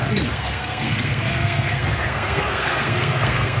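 Basketball arena game sound: steady crowd noise with a basketball bouncing on the hardwood court during live play.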